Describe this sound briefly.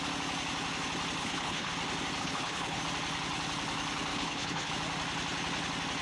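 Band sawmill running steadily as its blade cuts lengthwise through a large log: a steady machine drone with the hiss of the saw in the wood.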